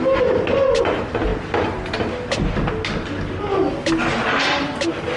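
Hard plastic clicks and knocks from a SodaStream soda maker and its parts being handled, with a louder knock just before the end. A voice talks intermittently in the background.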